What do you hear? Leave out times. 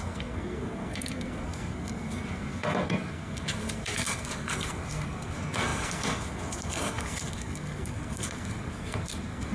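Scattered small clicks and taps as hands handle the ribbon-cable connectors and metal-framed circuit board of a car touch-screen unit.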